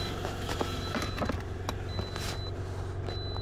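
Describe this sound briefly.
Steady low hum from a parked Toyota Corolla, with a thin high beep coming and going several times and a few sharp clicks of handling near the dashboard.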